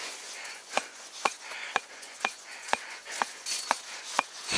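Hatchet blows on wood, most likely driving a wooden stake into the ground to anchor a trap cable. The sharp knocks come evenly, about two a second, starting about half a second in.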